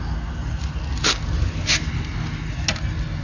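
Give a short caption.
Close handling sounds.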